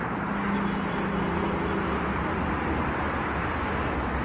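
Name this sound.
traffic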